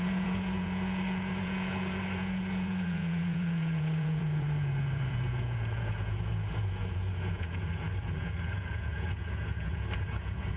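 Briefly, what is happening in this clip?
Motorcycle engine running at road speed.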